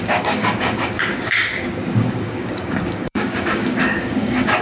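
Kitchen knife slicing lengthwise through eggplant, with irregular knocks of the blade on a wooden cutting board and some scraping. The sharpest knock comes about one and a half seconds in.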